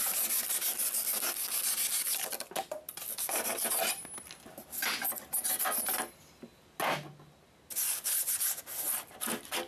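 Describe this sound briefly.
Long knife blade sawing through cured spray-can expanding foam to trim it down.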